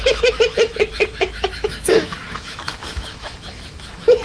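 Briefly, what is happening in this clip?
A person laughing hard in three bouts of rapid, high-pitched 'ha-ha-ha' pulses.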